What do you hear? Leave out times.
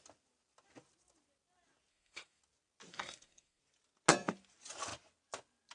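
Clicks, knocks and rustling from a plastic battery pack case and its wires being handled on a workbench, in scattered bursts with two sharper knocks.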